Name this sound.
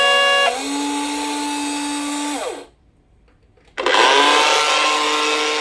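RC car motor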